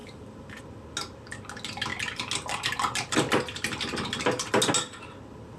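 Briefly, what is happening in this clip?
Rice paper dumplings frying in oil in a nonstick pan.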